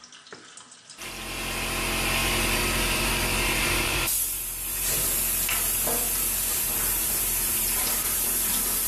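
A thin stream of water trickles faintly from a kitchen cold tap for about two seconds. Then a portable electric air compressor comes in abruptly and runs steadily with a low hum, dipping briefly about four seconds in.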